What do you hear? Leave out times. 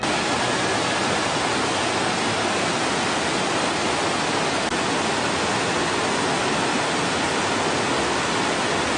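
Mountain stream cascading over rocks and small waterfalls: a steady rush of water.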